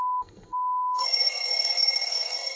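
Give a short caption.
A 1 kHz censor beep bleeps out speech in three bleeps, with muffled words between them.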